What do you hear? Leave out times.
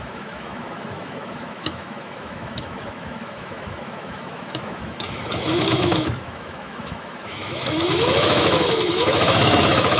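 Sewing machine stitching a dart in satin fabric.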